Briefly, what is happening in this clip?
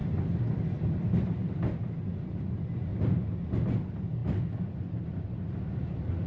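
Electric heritage tram of Birkenhead Corporation Tramways running along the track, heard from inside its wooden saloon: a steady low rumble with the wheels knocking over the rails every so often.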